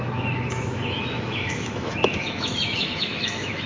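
Songbirds chirping repeatedly, with a quick trill a little past the middle, over a steady low hum. A single sharp click sounds just before the trill.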